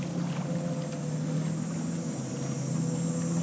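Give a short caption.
Steady low drone of a distant boat engine across the water, swelling and fading in level.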